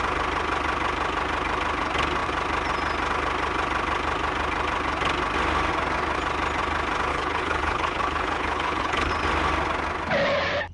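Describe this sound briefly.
A couple of light clicks as a wire hitch pin is fitted to a toy trailer.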